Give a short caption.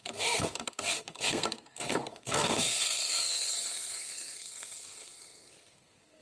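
Hand-held electric drill boring a hole into a hardwood chair rail in short stop-start bursts.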